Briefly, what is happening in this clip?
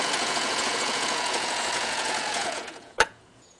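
Toyota 9060 electric sewing machine running at full speed, stitching a zigzag through leather.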